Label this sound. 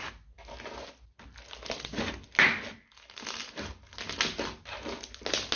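slime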